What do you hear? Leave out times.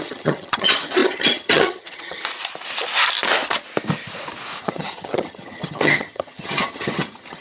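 Irregular clicks, clacks and metallic rattles as the go-kart's seat and seat-belt hardware are handled; no engine is running.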